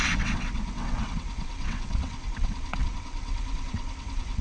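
Small outboard motor running slowly with a steady low rumble, a short louder burst right at the start, and a few faint clicks.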